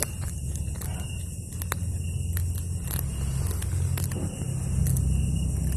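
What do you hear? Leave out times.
A cat chewing and crunching food, irregular small clicks and crackles over a steady low hum.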